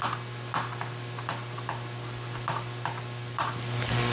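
Marker pen tapping and stroking on a whiteboard as it writes: a string of short, irregular ticks over a steady low hum.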